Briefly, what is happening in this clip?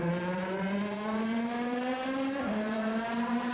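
Vanwall Vandervell hypercar's Gibson V8 racing engine at full volume, dropping in pitch as the car slows.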